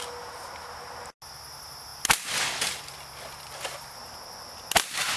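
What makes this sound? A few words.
spud gun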